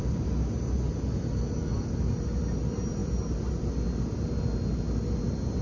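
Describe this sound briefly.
Cabin noise inside a Boeing 717-200 airliner: a steady low roar of airflow and engines, with a faint high whine from its rear-mounted Rolls-Royce BR715 turbofans.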